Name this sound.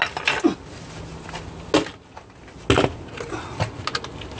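tyre inflator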